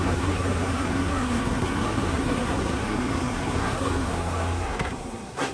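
2007 Saab 9-3 Aero's turbocharged V6 idling steadily, then switched off about five seconds in, followed by a single sharp click.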